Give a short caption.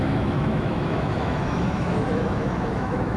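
Steady low background rumble of indoor room noise, even throughout with no distinct events.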